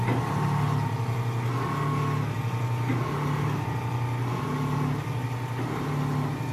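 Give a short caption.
Richpeace single-head computerized quilting machine running.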